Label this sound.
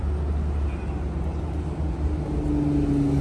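road traffic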